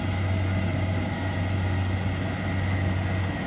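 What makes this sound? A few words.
combine harvester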